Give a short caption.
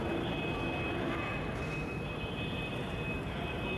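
Steady jet-aircraft noise heard through a terminal window: a continuous low rumble.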